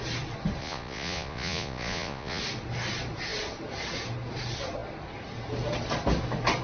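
Rhythmic rubbing strokes, about three a second, that stop about four and a half seconds in, followed by a couple of sharp clicks near the end, over a low steady hum.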